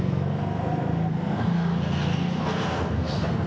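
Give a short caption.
Go-kart engine heard from onboard while lapping, its pitch rising and falling as the throttle opens and closes through the corners.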